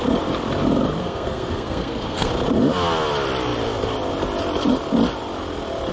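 Enduro dirt bike engine ridden over rough terrain, its revs rising and falling with short throttle blips.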